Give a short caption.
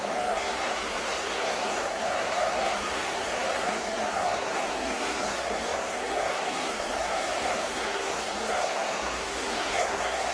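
Handheld hair dryer running steadily while blow-drying hair, its airflow an even, unchanging rush.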